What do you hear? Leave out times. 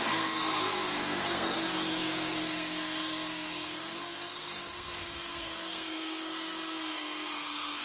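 Makita cordless 14-inch cut-off saw, running on two 18 V LXT batteries (36 V) with an abrasive metal-cutting disc.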